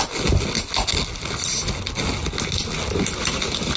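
Newspaper packing and plastic wrappers crinkling and rustling as a hand pulls wrapped snack packets out of a stuffed cardboard box, in bursts of sharp crackles, thickest in the first half-second.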